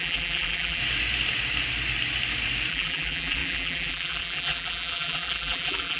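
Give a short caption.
Marinated pork chops sizzling on the hot grill grate of a Ninja Foodi indoor grill.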